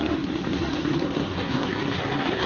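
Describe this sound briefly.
Farm tractor engine running steadily.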